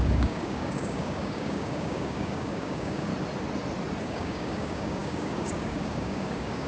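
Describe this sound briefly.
Steady rushing of a shallow river flowing over rocks.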